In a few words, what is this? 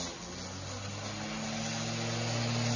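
lawnmower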